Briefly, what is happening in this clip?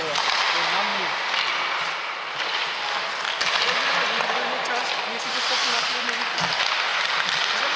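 Ice hockey practice on the rink: a steady scraping wash of skate blades on the ice, broken by many sharp cracks of sticks and pucks, with indistinct voices underneath.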